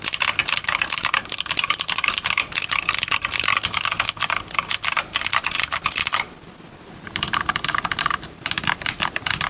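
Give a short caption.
Continuous rapid typing on an Anko Mini 60% mechanical keyboard in stock form, a dense clatter of keystrokes broken by short pauses.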